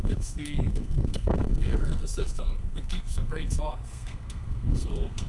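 A man's voice talking in broken phrases over a heavy, uneven low rumble of wind buffeting the microphone.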